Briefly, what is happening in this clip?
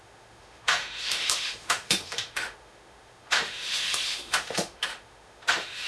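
Die-cast Hot Wheels cars sent one at a time from a plastic starting gate and rattling down the plastic track.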